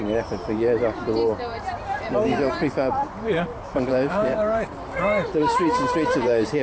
Efford Walk Two: Talking about the memorial - Talking about the memorial
Plymouth, UK, 24 September 2010, ~17:00